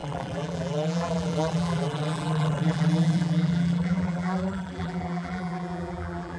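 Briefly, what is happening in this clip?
Engines of two 110-inch radio-controlled aerobatic biplanes running together, their pitch dipping and rising as the throttles change through the manoeuvres.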